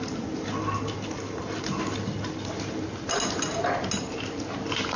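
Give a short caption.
Small clicks, rustles and taps of jackfruit being pulled apart on a plate and eaten by young macaques.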